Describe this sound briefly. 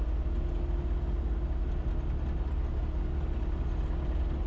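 Caterpillar 308E excavator's diesel engine running steadily while the machine drives along pavement, heard from inside the cab, with a deep rumble and a constant hum over it.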